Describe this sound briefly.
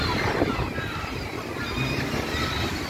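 Steady street-traffic rumble and wind on the microphone, with short calls from a flock of gulls squabbling over food.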